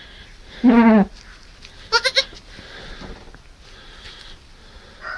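Goats bleating: a newborn kid and its mother doe. A short, low bleat comes about half a second in, then a higher, quavering bleat about a second later.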